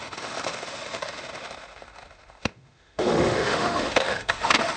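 Skateboard wheels rolling and scraping on rough concrete, fading out after about two seconds. A single click follows, then about three seconds in a louder roll on concrete starts abruptly, with several sharp knocks of the board near the end.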